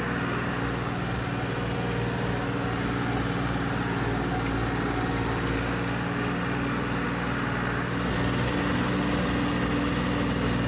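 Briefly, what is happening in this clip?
John Deere farm tractor engine running steadily under way across a field.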